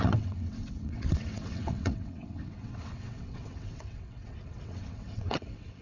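Scattered clicks and knocks of someone getting out of a car, then a car door shut with one loud thump near the end.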